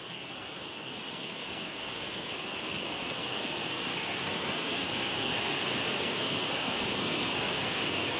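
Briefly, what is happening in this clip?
Shallow mountain river rushing over boulders and rocky rapids.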